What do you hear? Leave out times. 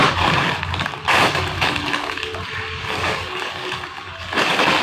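Plastic packaging and clothes being handled: irregular crinkling and rustling.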